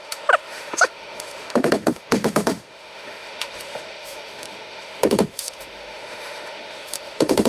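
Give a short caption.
Hammer driving nails through a metal drip edge into the roof eave, in repeated bursts of rapid, sharp strikes.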